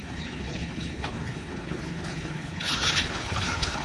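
Hero Passion X Pro motorcycle's single-cylinder four-stroke engine, freshly rebuilt, idling steadily as the rider prepares to move off. A brief hiss comes about three seconds in.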